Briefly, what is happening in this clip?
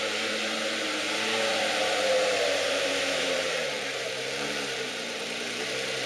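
Modified off-road 4x4's engine pulling at low revs as the truck crawls over a dirt mound on mud tyres.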